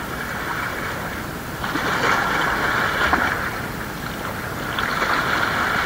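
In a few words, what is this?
waves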